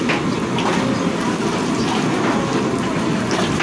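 Hot oil in a black wok sizzling and crackling steadily as puffed snack crackers deep-fry, with many small scattered pops.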